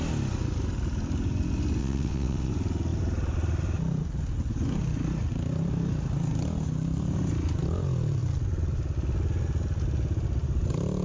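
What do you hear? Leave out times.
Single-cylinder dirt bike engine running under way off-road, the revs rising and falling constantly as the throttle is worked.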